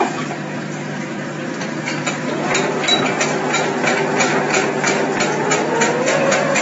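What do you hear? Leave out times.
A small motor starts running with a rapid, even ticking.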